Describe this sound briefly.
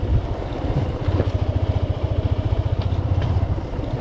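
Motorcycle engine running at low speed while riding over a gravel track, a steady low throb with a few short sharp knocks.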